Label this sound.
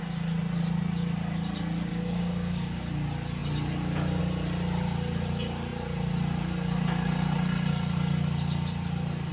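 machine hum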